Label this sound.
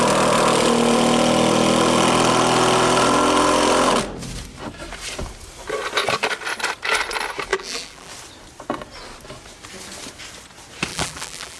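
power tool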